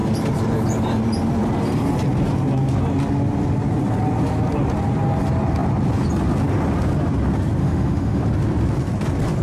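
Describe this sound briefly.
A heritage electric tram with its original trucks and electrical equipment, heard from the driver's platform as it runs along street track. There is a steady rumble of wheels on rail, with a motor tone that rises and falls with speed.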